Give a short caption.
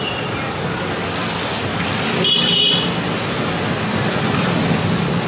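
Street traffic noise running steadily.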